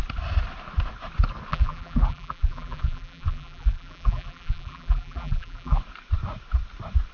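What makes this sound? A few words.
fishing reel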